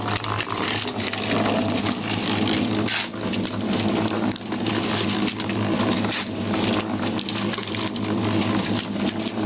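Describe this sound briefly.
Concrete mixer running with a steady hum while a shovel scrapes into a slag pile.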